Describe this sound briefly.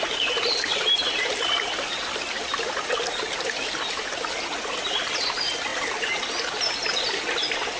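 Steady rain falling, a continuous even hiss, with many short, high-pitched chirps and squeaks scattered over it.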